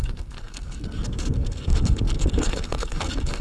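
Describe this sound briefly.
Rumbling wind buffeting the RC airplane's onboard camera microphone.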